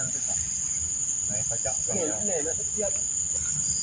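Steady high-pitched drone of insects, with faint voices talking in the background around the middle.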